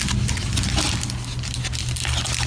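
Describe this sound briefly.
Soft, irregular rustling and clicking of a stack of 1998 Fleer baseball cards being handled and flipped through in the hand, with light crinkling.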